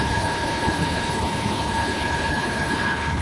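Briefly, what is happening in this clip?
Jonsen SGP1000 deburring machine running.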